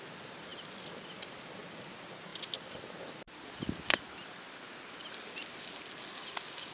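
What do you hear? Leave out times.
Open wood fire crackling.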